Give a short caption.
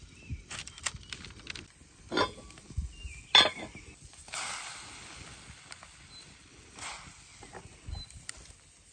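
Food being handled in cast iron cookware over a campfire.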